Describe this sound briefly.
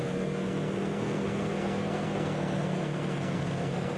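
ATV and lifted side-by-side engines revving through deep mud.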